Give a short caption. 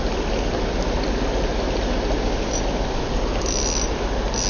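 Steady rush of flowing river water.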